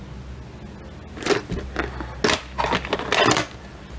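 VHS tape's plastic case being opened and the cassette taken out: a few sharp plastic clicks and knocks, the loudest about two and a half seconds in.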